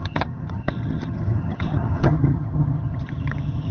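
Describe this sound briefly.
Aerial firework shells bursting: about half a dozen sharp booms.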